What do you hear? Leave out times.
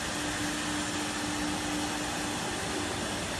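WoodMaster WM-4CNC mortising machine running steadily as it routes mortise slots into four wooden boards: a constant machine noise with a steady hum that comes and goes.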